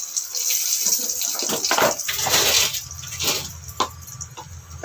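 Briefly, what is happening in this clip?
Metal spoon clinking and scraping against a steel kadai on a gas stove.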